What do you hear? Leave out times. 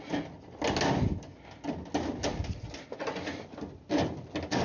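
Cutters snipping plastic cable retaining clips and cables being handled inside a lab incubator under scrap teardown.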